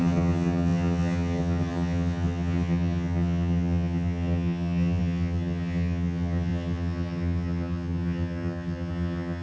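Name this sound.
jet engine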